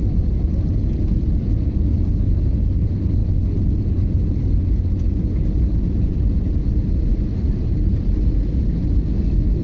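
Steady low rumble of jet-airliner cabin noise, engines and airflow heard from a window seat, as the plane descends toward landing.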